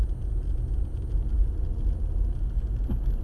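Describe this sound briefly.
Low, steady rumble of a car driving, picked up inside the cabin by a dash cam as the car gathers speed on a wet road.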